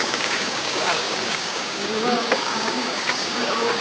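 Steady insect buzzing, with a wavering hum drifting in and out and a few faint ticks.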